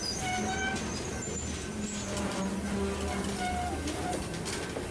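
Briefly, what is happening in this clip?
Freight train covered hopper cars rolling past at close range: a steady rumble and clatter of steel wheels on the rails.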